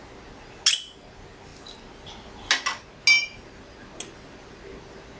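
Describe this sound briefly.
Glass clinking as a brandy bottle and a small drinking glass are handled during a pour. There are a few sharp clinks.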